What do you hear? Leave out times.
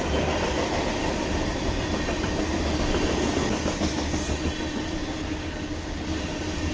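Freight train of covered hopper cars rolling past, a steady rumble of steel wheels on rail with faint clicking from the rail joints.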